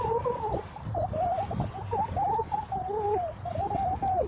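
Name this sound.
calls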